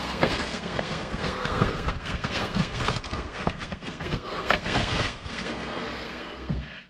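Close-up scraping, rubbing and knocking of a caver's clothing and gear against rock while squeezing through a tight cave passage, with many sharp knocks in the rustle. The noise drops away shortly before the end.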